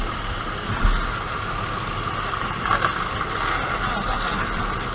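Vehicle engine idling steadily, with a couple of low thumps about a second apart near the start.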